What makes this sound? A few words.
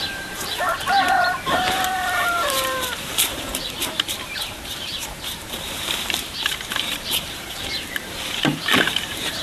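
rooster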